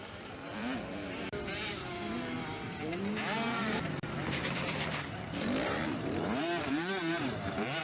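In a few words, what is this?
dirt bike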